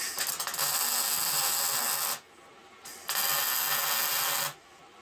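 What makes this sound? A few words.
welder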